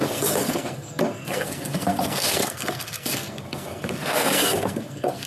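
Cardboard shipping boxes being handled and opened: irregular rustling and scraping of cardboard flaps, with scattered knocks and a sharp knock about a second in.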